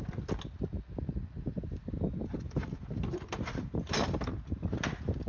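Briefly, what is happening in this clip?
Metal hand tools clinking and clanking in a steel tool chest drawer as it is handled and slid, with irregular sharp clanks of loose wrenches.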